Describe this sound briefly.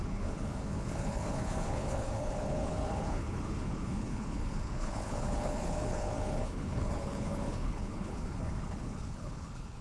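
Bajaj Pulsar RS 200's single-cylinder engine being ridden hard, its exhaust note rising in pitch again and again as it pulls through the gears, with wind rushing over the microphone.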